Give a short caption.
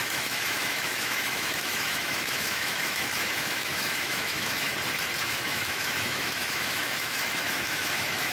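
A shed full of power looms running together: a loud, dense, unbroken mechanical clatter of many looms beating at once, with a steady high whine running through it.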